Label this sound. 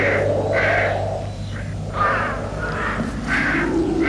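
crow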